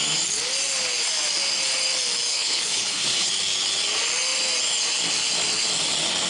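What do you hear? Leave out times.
Angle grinder grinding into the root of a steel butt joint in structural angle, digging down to the fillet weld on the back to open it up for a full-penetration weld. The grinder's pitch dips and rises as it is leaned into the steel.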